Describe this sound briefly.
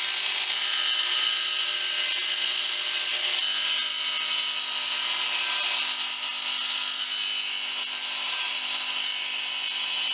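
Table saw running steadily while its blade is slowly raised to cut up into the underside of a wooden template held flat on the table.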